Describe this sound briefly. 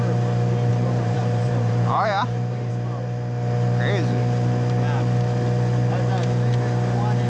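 A small boat's outboard motor running steadily at cruising speed, a loud constant engine drone.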